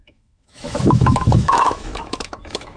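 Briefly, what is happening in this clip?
Bowling ball striking a rack of pins hung on paracord on a plywood lane.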